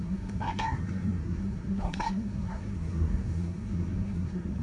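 Tabby cat giving about four short, rising chirps while staring out of a window, the chattering call a cat makes when watching birds it cannot reach. A steady low hum runs underneath.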